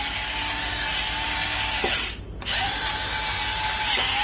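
Electric pepper mill running, its small motor grinding peppercorns with a steady whir. It stops for a moment about two seconds in, then starts again.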